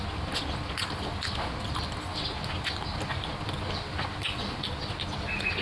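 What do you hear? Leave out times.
Mouth sounds of eating soup: chewing and lip smacks heard as scattered sharp clicks, with a metal spoon scooping in a ceramic bowl.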